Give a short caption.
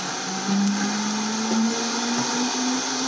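High-powered Vitamix blender blending raw cashews and water into cashew milk.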